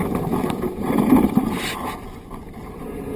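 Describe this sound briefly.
Mountain bike rolling over a dirt trail.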